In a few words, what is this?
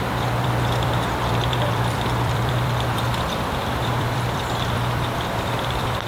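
golf putt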